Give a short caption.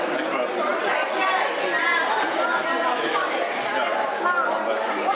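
Many people chattering at once indoors: overlapping conversation with no single voice standing out.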